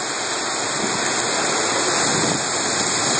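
Torrential thunderstorm rain pouring onto pavement, a dense steady hiss that grows gradually louder as the storm intensifies.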